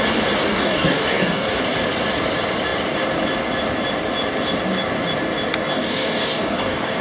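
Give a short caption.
Class 150 Sprinter diesel multiple unit.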